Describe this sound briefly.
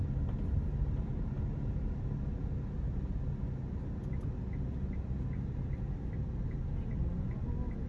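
Light delivery truck's engine running steadily at low speed, heard from inside the cab.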